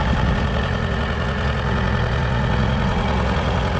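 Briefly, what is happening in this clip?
1986 John Deere 675 skid steer loader's engine running at a steady speed.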